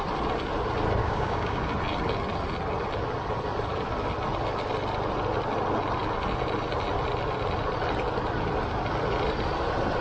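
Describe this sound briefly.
Motorcycle running steadily at road speed: a low engine hum under a steady noise of wind and tyres.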